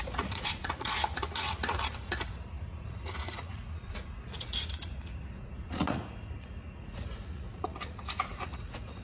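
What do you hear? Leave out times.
Hand ratchet clicking in short runs as the valve cover bolts on a Chevy 305 small-block are run down.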